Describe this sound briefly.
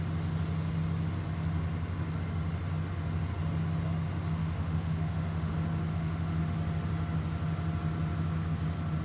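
Speedboat engines running steadily at speed, a deep, even drone, with water rushing and spraying along the hull.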